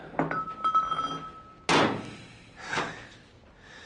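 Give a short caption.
A heavy pestle slammed down hard several times, giving sharp thuds.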